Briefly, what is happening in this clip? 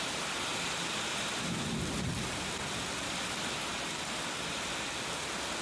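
Heavy rain pouring down steadily onto pavement and vehicles.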